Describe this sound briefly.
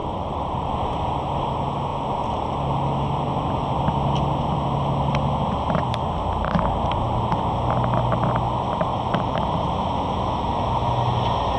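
Steady low rumble of wind and truck engines running somewhere in the yard, with a faint hum that comes and goes.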